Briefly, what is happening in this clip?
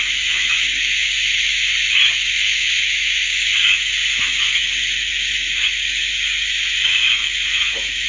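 DCC sound decoder of a Dapol OO-gauge A1X Terrier model tank engine standing still, playing steam sounds.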